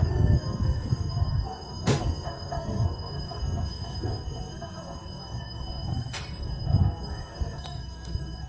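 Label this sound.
buzzer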